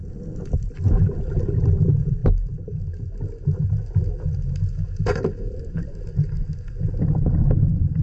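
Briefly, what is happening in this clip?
Underwater noise picked up by a speargun-mounted camera: low rumbling water movement and gurgling, with scattered sharp clicks and knocks throughout.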